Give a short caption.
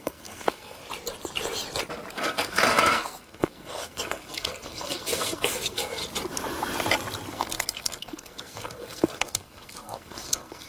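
People eating seafood stew: chewing and slurping broth, with many small clicks of chopsticks and shells against bowls and the metal pan.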